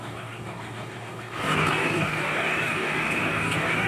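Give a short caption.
Sawmill machinery running with a low hum.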